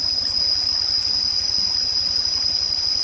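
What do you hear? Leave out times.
Steady high-pitched drone of insects in the surrounding forest, one unbroken shrill tone, over a low, constant rumble.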